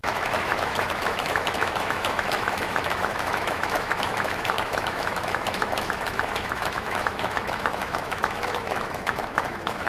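Audience applauding, a dense steady patter of many hands clapping, after a brief drop in the sound at the very start.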